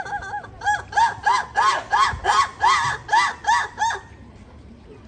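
A lemur calling: a run of about a dozen short yelps, each rising and falling in pitch, starting soft and growing louder at about three a second, then stopping short about four and a half seconds in.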